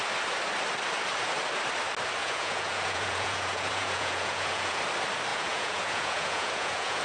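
Steady, even rushing hiss of outdoor background noise, with a faint low hum starting about two and a half seconds in and lasting about two seconds.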